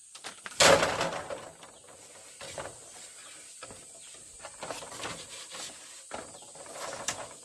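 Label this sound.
insects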